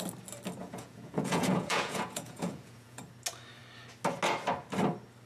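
Dried hot glue being peeled off a glass bowl by hand: a series of short crackling, tearing bursts. A sharp clink with a brief ring comes just before the end.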